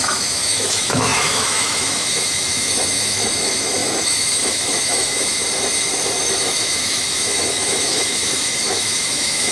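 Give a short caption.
Steady hiss of a portable butane canister stove's gas burner running at full heat under a pot of molten lead.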